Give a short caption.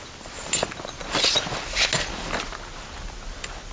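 Tschum Lavvuu tipi tent being pitched by hand: scattered fabric rustles and a few sharp clicks from the pole and footsteps on pine needles.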